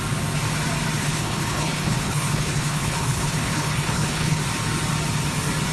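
Steady low hum with an even hiss, the constant background noise of machinery running in a workshop.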